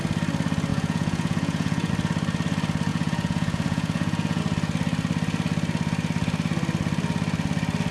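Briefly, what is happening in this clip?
Small engine of a water pump running steadily at constant speed, a continuous low drone.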